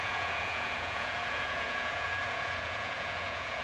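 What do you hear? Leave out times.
Combine harvester running as it cuts standing wheat: a steady low engine hum with several steady whining tones from its machinery above it.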